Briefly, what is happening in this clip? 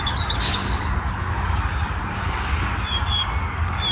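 Small birds chirping and singing all through, over a steady low wind rumble, with the faint dull hoofbeats of a horse cantering on grass.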